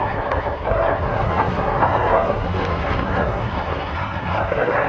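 Strong wind buffeting the microphone: a steady low rumble with a rushing hiss over it.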